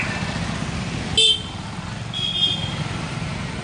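Street traffic: a steady low engine rumble, with a short vehicle horn toot about one and a half seconds in and a second, longer toot about a second later. A quick rising chirp sounds right at the start.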